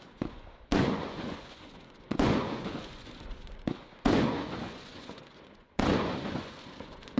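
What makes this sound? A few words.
firework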